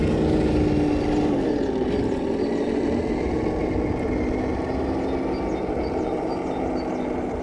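Axial SCX10 II Jeep Wrangler Rubicon 1:10 RC crawler running, a steady motor hum whose pitch drops about one and a half seconds in as it slows. It fades out quickly shortly before the end.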